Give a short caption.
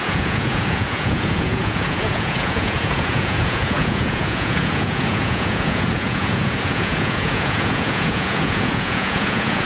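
Floodwater spilling in a shallow sheet over the edge of a paved road, a steady rushing of water.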